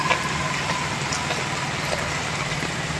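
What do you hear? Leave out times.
Heavy rain falling on a flooded paved lot, with a vehicle engine idling underneath.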